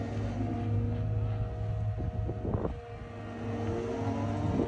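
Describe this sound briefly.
Cat 299 compact track loader running hard with its Denis Cimaf mulching head engaged: a steady, loud engine and hydraulic drone. Its pitch sags and recovers a couple of times.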